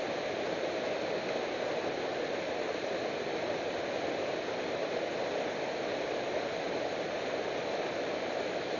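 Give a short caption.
Small waterfall of a mountain torrent pouring into a rock pool: a steady, unbroken rush of water.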